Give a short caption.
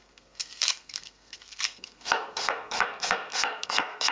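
Onions being trimmed with a knife and their dry skins pulled off, with scattered rustles, tearing and knife taps on a bamboo cutting board.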